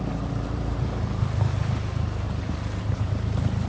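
Red Honda ATV's engine running steadily at low speed as the four-wheeler wades through deep creek water, with water churning and splashing around it.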